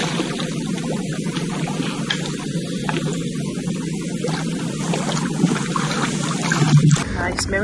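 Lake water sloshing and splashing as a hooked carp is played and drawn into a landing net by an angler wading in the shallows, with a few sharp clicks over a steady low background noise. The sound changes abruptly about six and a half seconds in.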